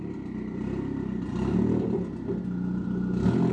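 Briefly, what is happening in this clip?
Catless Dodge Caliber's four-cylinder engine running at low revs as the car reverses slowly into a garage, the exhaust note swelling and easing with the throttle, with a few sharp cracks along the way.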